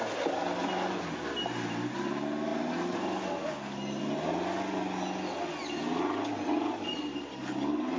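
Toyota Hilux's turbo-diesel engine working up a steep rutted climb, its revs rising and falling again and again as the throttle is worked.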